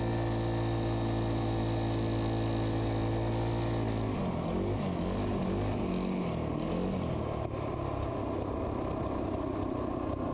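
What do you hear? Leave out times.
Small motorbike engine of a minibike, pitbike or moped being ridden.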